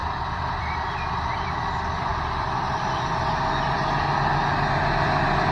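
Large John Deere farm tractors' diesel engines running under load as they pull planters across a field, a steady drone that grows slowly louder as one comes closer.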